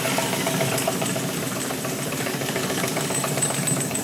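Steady low hum of a crankshaft balancing machine, with a thin high-pitched whine.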